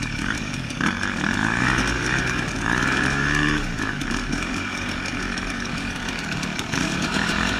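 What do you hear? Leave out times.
Two-stroke dirt bike engine running at low speed on a trail, with the pitch rising a few times as the throttle is opened. A couple of sharp knocks come through as well.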